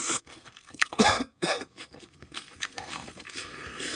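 Eating sounds of a man eating rice by hand: a run of short, noisy chewing and smacking sounds, with a short, loud throat sound like a cough a little after a second in.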